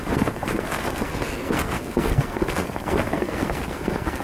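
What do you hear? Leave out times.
A horse's hooves stepping irregularly on grass pasture, a scatter of soft thuds as he shuffles and turns about.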